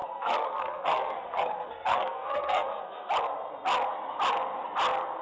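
Dog barking over and over in an even rhythm, about two barks a second, each bark echoing briefly in a large hall.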